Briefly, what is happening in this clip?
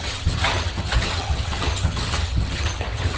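Footsteps walking along a hard-floored corridor: a run of irregular low thuds.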